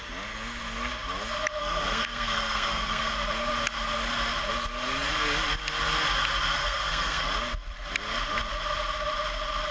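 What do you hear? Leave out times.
Snowmobile engine running under way, its pitch rising and falling again and again with the throttle.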